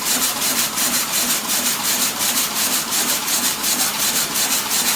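Tongda TD-798 heavy jute rapier loom running at speed: a steady, rapid mechanical clatter from the weaving cycle, beating about three times a second.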